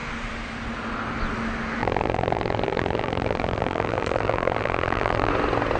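A steady mechanical drone that takes on a fast, even chopping beat and grows louder about two seconds in.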